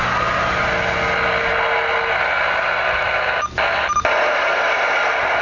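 Uniden BC-980SSB CB radio receiving an open channel: steady static hiss from its speaker, starting abruptly just after the start. The hiss cuts out briefly twice about three and a half seconds in.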